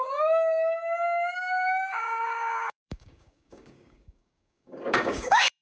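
Husky howling: one long howl rising in pitch that turns harsher near the end and cuts off abruptly about two and a half seconds in. A short, loud, noisy burst follows around four and a half seconds in.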